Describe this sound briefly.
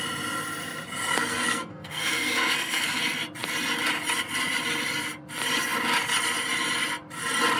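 A cloth pad packed with wood shavings rubbing against a large log spinning on a wood lathe, burnishing the turned surface.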